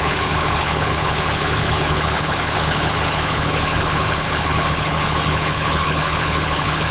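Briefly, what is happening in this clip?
Ford 8730 tractor's six-cylinder turbo diesel engine running steadily under load while pulling a reversible plough through stubble.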